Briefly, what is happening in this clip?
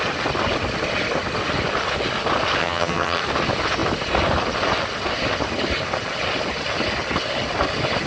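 Wind buffeting the microphone over the running engine and road noise of a motorcycle being ridden.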